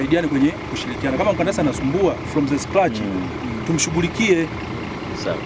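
Speech: a man talking over a steady low background rumble.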